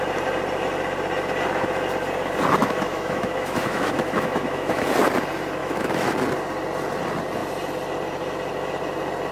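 Snowmachine engine running steadily, with a few louder rushes of noise about two and a half and four and a half seconds in.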